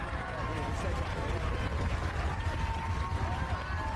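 Studio audience applauding steadily, with voices calling out over the clapping.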